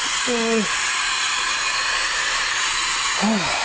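Steady static hiss, with two short vocal sounds from a person, one about half a second in and one near the end.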